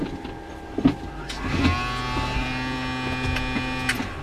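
A few switch clicks, then a small electric motor whine in the Beechcraft Bonanza A36 cockpit. The whine rises briefly just under two seconds in, holds steady, and cuts off about four seconds in. It is part of the pre-start checks before the engine is started.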